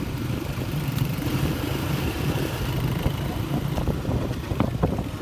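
Several small motorcycles riding along together, their engines giving a steady hum, heard up close from among the riders.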